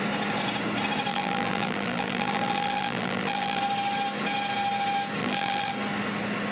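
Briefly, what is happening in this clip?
A metal-spinning lathe running steadily with a low hum while a hand lever tool presses on the spinning sheet-metal dome.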